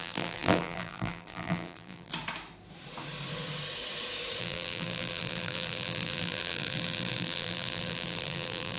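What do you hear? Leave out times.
A few sharp knocks and clatters in a stainless steel kitchen sink.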